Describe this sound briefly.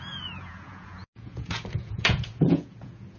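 Young kittens mewing in a few short, high, falling calls over steady background noise.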